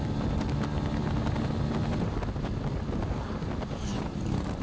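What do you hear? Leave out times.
Motor scooter engine running on the move, its revs climbing and dropping several times.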